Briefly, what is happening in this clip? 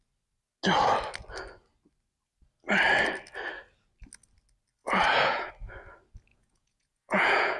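A man breathing hard with effort, one heavy breath per sumo squat rep.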